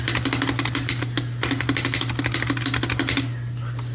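Fast typing on a budget 60% mechanical keyboard with Otemu Red linear switches and foam added inside the case: a quick run of key clacks that stops about three and a half seconds in.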